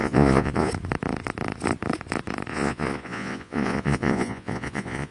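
Kitten purring right at the microphone, a rough, rasping purr that comes in uneven surges.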